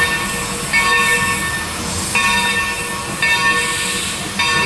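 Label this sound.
locomotive bell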